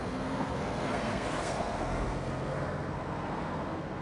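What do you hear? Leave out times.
Scania tipper truck driving past close by.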